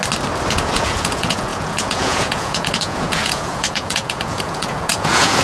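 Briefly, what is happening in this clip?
Wood fire crackling inside a Yukon Wolf box wood stove.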